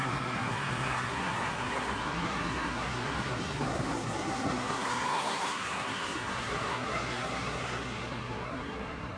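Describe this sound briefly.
City street noise of trams and road traffic: a steady rumble of passing cars and trams.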